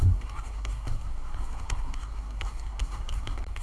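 Stylus tapping and scratching on a tablet as numbers are handwritten: a string of light, irregular ticks over a steady low hum.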